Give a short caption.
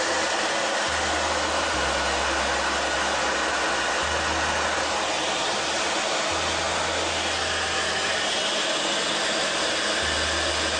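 Handheld hair dryer running steadily on its low setting, its air blowing wet acrylic pour paint outward across the canvas to open up the blooms and cells.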